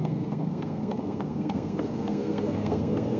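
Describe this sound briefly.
Horse's hooves clip-clopping on an asphalt street in a steady trot rhythm as it pulls a carriage, with the carriage's rumble underneath.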